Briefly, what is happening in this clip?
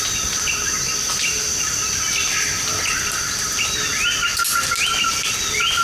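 Forest ambience of birds and insects.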